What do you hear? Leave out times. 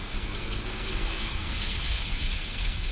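Suzuki DRZ 400's single-cylinder four-stroke engine running under way on a loose stony track, its note rising and falling with the throttle, over a heavy rumble of wind on the microphone.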